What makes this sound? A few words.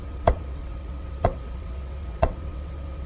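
ticking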